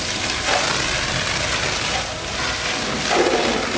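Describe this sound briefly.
High-pressure water jet, like a fire-brigade hose, hitting a truck cab's windscreen and sheet-steel body in a water-leak test. A loud hiss and splatter that swells and eases several times.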